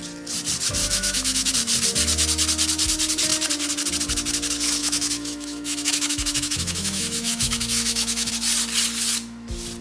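Sandpaper rubbed rapidly back and forth over gesso-coated watercolor paper, sanding the gesso smooth; the rubbing breaks briefly midway and stops about a second before the end.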